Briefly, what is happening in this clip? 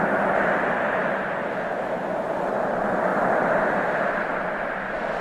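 Ocean waves breaking on a shore.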